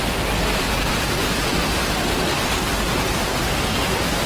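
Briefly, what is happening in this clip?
Steady hiss of background noise.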